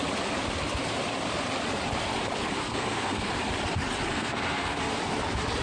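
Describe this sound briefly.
Steady rush of rain-fed water running into a reservoir at an inlet.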